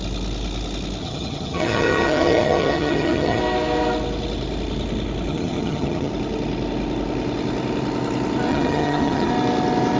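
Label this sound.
train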